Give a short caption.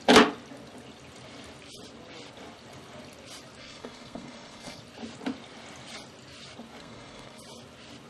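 Sewer inspection camera's push cable being pulled back out of the line, a steady rushing noise broken by scattered clicks and clattering knocks.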